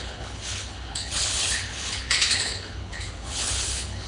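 Aerosol spray paint can hissing in three short bursts as paint is dusted onto a figure.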